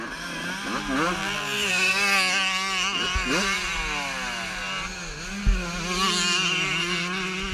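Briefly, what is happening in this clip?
Two-stroke motocross bike engine revving up and down through the gears, heard from the rider's helmet camera.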